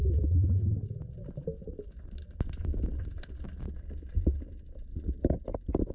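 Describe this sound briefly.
Muffled underwater rumble heard through a submerged camera, with gurgling air bubbles and scattered small clicks.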